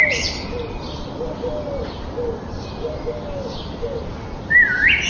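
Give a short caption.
Birds chirping.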